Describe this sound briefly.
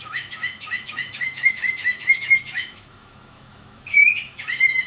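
Cockatiel chirping and warbling.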